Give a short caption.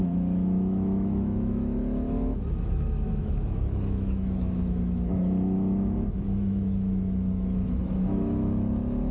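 Ferrari 250 GT Drogo's V12 engine heard from inside the cabin under hard driving. Its pitch climbs and falls sharply again and again as it works through gear changes and corners.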